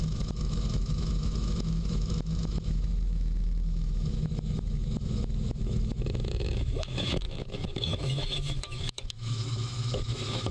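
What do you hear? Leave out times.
Inflatable hovercraft's engine and propeller running steadily at cruising speed over snow and ice, a loud continuous drone.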